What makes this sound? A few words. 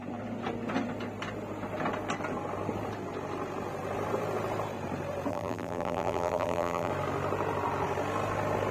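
backhoe loader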